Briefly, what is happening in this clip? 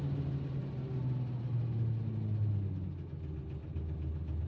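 Leyland National Mark 1 bus engine heard from inside the saloon, running steadily.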